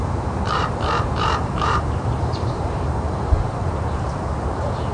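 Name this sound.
crow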